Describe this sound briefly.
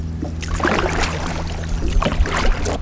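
Water splashing and lapping against a kayak hull.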